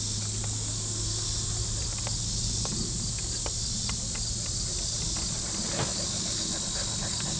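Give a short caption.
Steady, high-pitched chorus of insects chirring.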